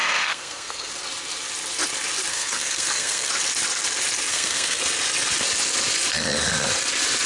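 Beef steak sizzling in a pan on a portable gas stove, a steady frying hiss. About six and a half seconds in, a short, louder vocal sound cuts in.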